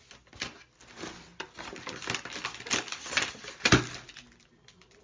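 Rubber bands being stretched and snapped one after another around a tightly bound bag: a string of short sharp snaps, the loudest about four seconds in.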